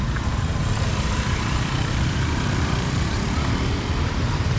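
Street ambience: a steady, loud low rumble with an even hiss over it, with no single distinct event standing out.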